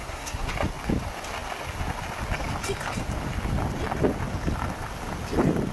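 Rough rushing noise of wind and a fast-flowing river, with scattered short knocks and clanks as a steel cable-car cage carrying a motorcycle is pushed off along its cable. There are a few brief voice sounds near the end.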